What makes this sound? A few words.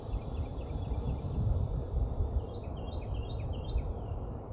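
insects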